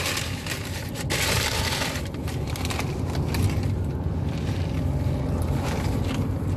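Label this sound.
paper bag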